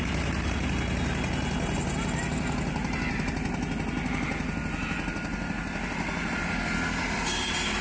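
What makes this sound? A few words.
vehicle engine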